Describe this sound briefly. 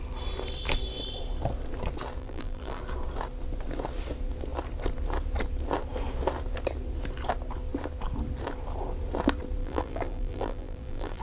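Close-miked chewing and biting of crispy fried pork, a steady run of irregular crunches and wet mouth clicks.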